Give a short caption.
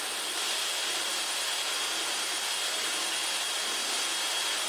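Cordless drill driving a diamond-grit holesaw that grinds slowly through a broken hardened-steel tap, a steady high-pitched motor whine with grinding. It starts with a few short squeezes of the trigger.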